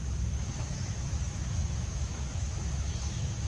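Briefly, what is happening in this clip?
Forest insects droning in one steady high-pitched tone over a low rumble, with a few faint light clicks from bamboo poles being handled.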